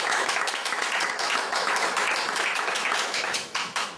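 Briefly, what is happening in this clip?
Small audience applauding. A few scattered claps come first.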